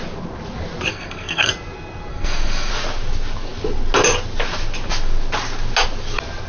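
Wooden clothes hangers clacking and clinking against their metal hook and rail as one is taken down, with a rustle of fabric as a fleece jacket is hung on it. There are several sharp clacks in the second half.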